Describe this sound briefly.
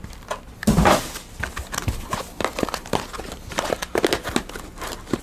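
Cardboard trading-card hobby box being torn open and handled: irregular crinkling, tearing and knocks as the flaps are pulled and the small boxed packs inside are taken out.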